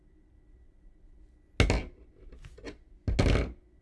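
A crochet hook being put down on a table amid yarn handling: a sharp knock about two seconds in, a few small clicks, then a longer knock near the end.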